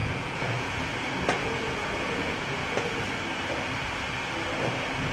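Steady rumbling room noise with a few low thumps, the strongest near the start, and two sharp clicks about a second and a half apart in the middle.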